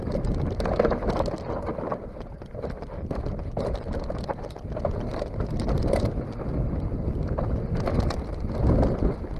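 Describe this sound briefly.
Mountain bike descending a dirt trail at speed: wind rushing over the microphone, tyres running over dirt and the bike rattling, with frequent knocks over bumps.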